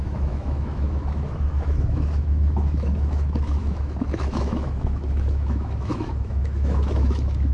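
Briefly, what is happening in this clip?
Wind rumbling over the microphone, with a few scattered soft knocks from handling the camera.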